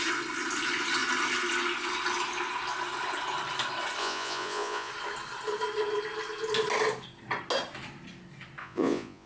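Water pouring from a plastic filter jug into a glass electric kettle, a steady splashing fill lasting about seven seconds. After it come several sharp knocks and clicks as the jug and kettle are set down.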